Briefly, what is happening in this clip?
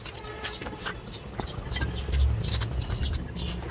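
Close-miked mouth sounds of two people eating fried shrimp and fish with their fingers: wet chewing and lip smacks in irregular sharp clicks.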